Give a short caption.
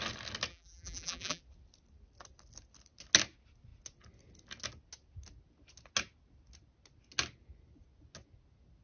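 Small weak-magnetic ferrite pebbles clicking and clattering against one another as they are handled.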